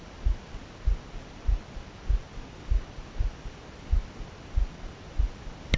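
Regular low thumps, about one and a half a second, in a slow heartbeat-like rhythm. A single short, sharp click comes near the end.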